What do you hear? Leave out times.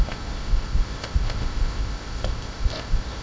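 Scattered sharp plastic clicks and taps as wiring and the controller are tucked into an e-bike's frame housing and its plastic cover is pressed into place by hand.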